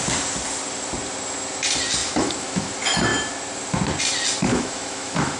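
A toddler's footsteps in oversized running shoes, clumping on a hardwood floor. The irregular steps start about one and a half seconds in and come a couple a second.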